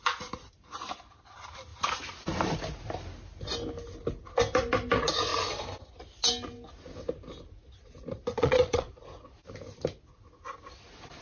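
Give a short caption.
An egg cracked against a stainless steel mixing bowl with a sharp click.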